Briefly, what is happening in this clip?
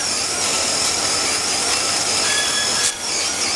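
Tyre repair machinery running: a steady high, wavering whine over a noisy hum, with short squeaky tones that come and go in groups.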